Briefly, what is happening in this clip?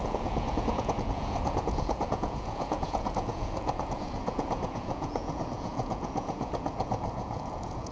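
Globe Big Blazer cruiser skateboard rolling over paving slabs.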